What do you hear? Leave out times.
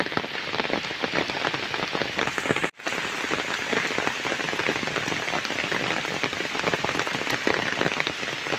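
Heavy rain falling steadily on flooded ground and puddles: a dense, even hiss of countless drops.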